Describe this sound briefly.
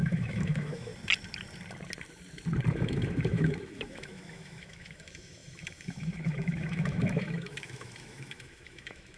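Scuba divers' exhaled air bubbling out of the regulators underwater.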